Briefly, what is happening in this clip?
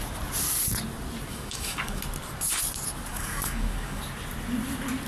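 Scattered rustles and sharp clicks from a handheld phone being moved and handled, over quiet room tone.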